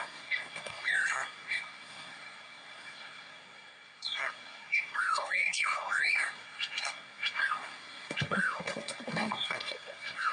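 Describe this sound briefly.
Bird calls: short chirps and sliding squawks in bursts.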